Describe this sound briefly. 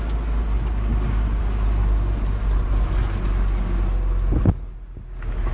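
Low, steady rumble of a car's engine and road noise heard from inside the cabin.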